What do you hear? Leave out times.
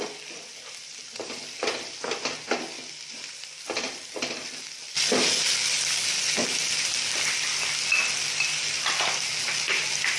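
Wooden spatula stirring and scraping beef and onions in a non-stick frying pan.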